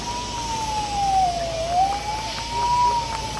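Siren wailing: one tone rising and falling slowly, about once every two and a half seconds.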